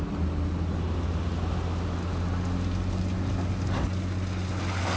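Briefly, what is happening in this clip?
Heavy diesel earthmoving machinery, dump trucks and a bulldozer, working stone fill.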